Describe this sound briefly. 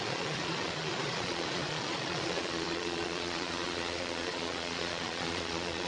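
Industrial zipper coil sewing machinery running continuously: a steady, dense mechanical noise with a low motor hum under it.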